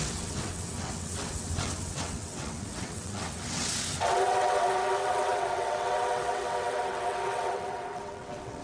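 Steam locomotive 3801 pulling out with a train, its exhaust beating about three times a second with bursts of steam hiss. About three and a half seconds in, a loud whistle sounds a steady chord of several notes for about four seconds, then fades.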